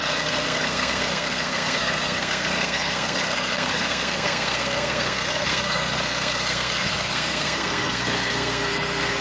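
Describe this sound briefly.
Petrol engine of a Turbo swing-blade portable sawmill running steadily at constant speed.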